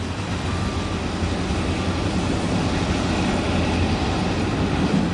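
Norfolk Southern freight train rolling past close below: a steady rumble of the cars on the rails, with the diesel locomotives working at the head as they enter the tunnel.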